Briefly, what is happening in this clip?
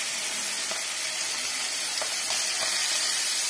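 Masala-coated sardines sizzling steadily in hot coconut oil in a pan, with a few light scrapes and taps of a wooden spatula as the fish are turned over.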